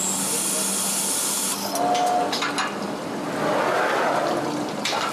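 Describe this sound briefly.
Automatic CNC glass drilling machine working through its cycle.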